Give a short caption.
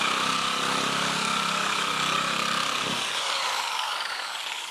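A handheld power tool starts up abruptly and runs steadily.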